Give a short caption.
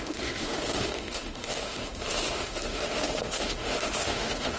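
Plastic poly mailer bag being pulled open and handled: irregular crinkling and rustling, with a few sharper crackles.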